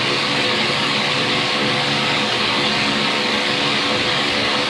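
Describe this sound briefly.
Steady background hiss with a faint steady hum underneath, unchanging throughout: room tone with no distinct events.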